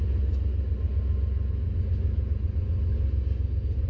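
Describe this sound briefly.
A freight train's tank and hopper cars rolling past on the mainline: a loud, steady low rumble with scattered sharp clicks.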